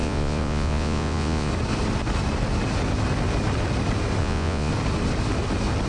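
A steady, even rushing noise with a low rumble. About six seconds in, it gives way to a small motorcycle engine running steadily: the Honda Super Cub 125's single-cylinder engine.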